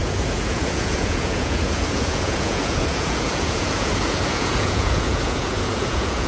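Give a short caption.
Shallow, fast mountain river rushing over stones in a walled channel, a steady rushing noise.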